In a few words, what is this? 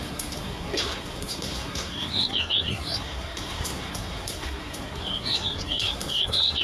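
finch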